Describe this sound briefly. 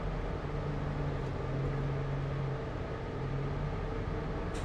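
Keio city bus running on its route, heard from inside the cabin: a steady diesel engine and drivetrain hum that shifts in pitch as the bus speeds up and slows.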